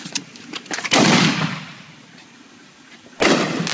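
Fireworks exploding: two loud bangs about two seconds apart. The first, about half a second in, dies away over most of a second; the second is sharp and comes near the end.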